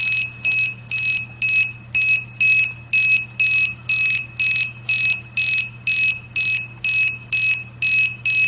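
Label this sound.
buzzer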